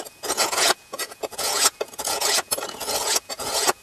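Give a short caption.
A small hand-held sharpening stone rubbed in quick, repeated scraping strokes along a large kitchen-knife blade, honing stone over blade.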